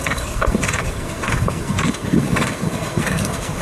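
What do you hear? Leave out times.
Hoofbeats of a trotting Trakehner mare on sand arena footing: a run of muffled thuds and clicks.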